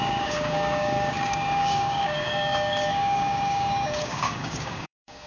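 Railway level-crossing warning alarm sounding in a repeating pattern of two alternating tones, over the low rumble of motorcycle engines waiting at the crossing. It cuts off abruptly about four and a half seconds in.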